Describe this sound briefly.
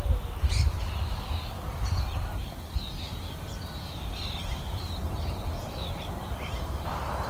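Birds chirping and calling in short, high chirps scattered throughout, over a low, gusty rumble of wind on the microphone.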